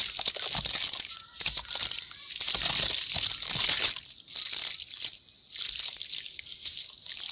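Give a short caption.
Hands crumbling and squeezing lumps of wet sand into a shallow basin of water: gritty crunching with water sloshing. Many small crackles run through it, swelling and easing as the lumps break.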